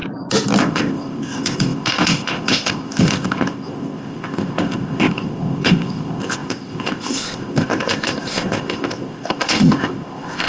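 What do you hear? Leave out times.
LEGO plastic plates and bricks being handled and pressed onto a baseplate: irregular sharp plastic clicks and taps.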